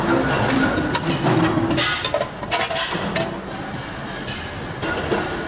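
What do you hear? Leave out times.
Irregular metallic clanks and clinks of a pressed steel tractor seat pan knocking against the bending press's die and tooling as it is formed and pulled out by hand.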